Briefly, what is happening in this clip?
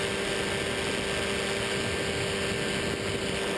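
Powered parachute's engine and propeller running steadily in flight, one unchanging drone with no change in pitch.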